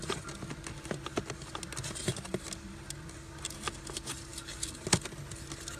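Light plastic taps and clicks as the cabin pollen filter cover is worked into place behind the glove box, with one sharper knock about four and a half seconds in, over a steady low workshop hum.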